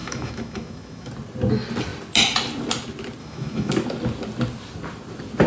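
A blender's jar and lid being handled and fitted on the base: scattered light clicks and knocks, with one sharp click about two seconds in.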